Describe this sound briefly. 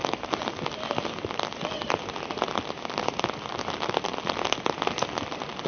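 Steady rain falling, a dense even hiss full of small irregular drop ticks.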